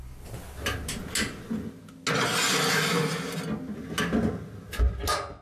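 Clicks from an electric oven's control knobs being turned, then scraping and clacking as a ceramic tile is slid onto the metal oven rack, with a heavier knock near the end before the sound cuts off suddenly.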